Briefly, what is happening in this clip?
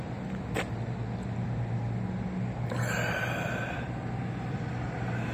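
A motor vehicle engine running steadily as a low hum.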